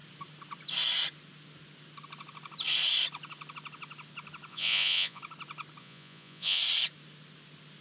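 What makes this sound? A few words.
barn owl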